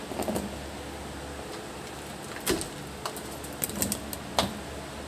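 Kitchen sounds at a wok of stock heating on a gas stove: a steady low hiss with a few scattered light clicks and taps, the sharpest a little past the middle.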